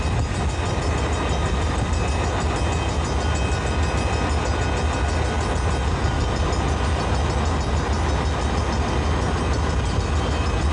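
Diesel locomotives of a stopped Burlington Northern train idling, a steady low rumble.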